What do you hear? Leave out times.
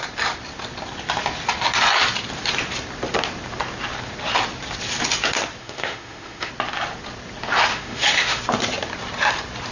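Paper and card pages being handled, shuffled and stacked onto a journal's binding, with irregular rustles, light taps and clicks.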